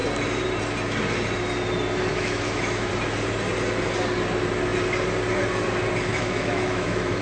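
Steady mechanical drone of a large hall full of running machinery, with a low steady hum and no distinct events.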